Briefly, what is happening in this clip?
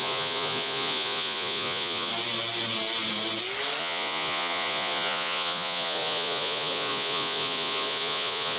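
Electric angle grinder with a 60-grit flap disc grinding thick Bondo body filler off a car roof: a steady motor whine over a harsh grinding hiss. The motor's pitch sags as the disc is pressed into the filler.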